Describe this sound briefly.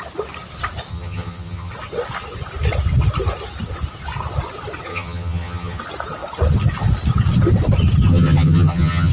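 Steady, high-pitched chorus of insects.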